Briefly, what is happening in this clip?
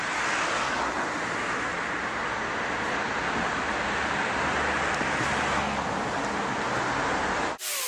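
Steady road traffic noise, a continuous hiss of passing cars.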